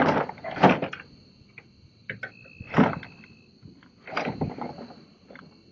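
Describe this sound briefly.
Steady high-pitched insect chorus, with several short rustling and scraping noises over it.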